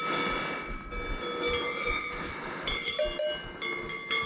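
Cowbells on walking cows clanking irregularly, each strike leaving overlapping ringing tones. One louder clang comes about three and a half seconds in.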